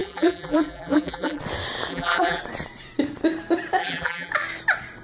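A person laughing in quick repeated bursts, then several short high squeaks rising in pitch near the end.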